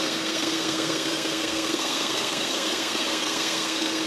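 Electric hand mixer running steadily, its beaters whisking thick, foamy marshmallow mixture in a stainless steel bowl as it nears stiff peaks. The motor whine holds one pitch, over an even whirring hiss.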